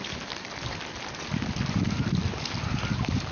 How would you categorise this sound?
Soundscapes > Nature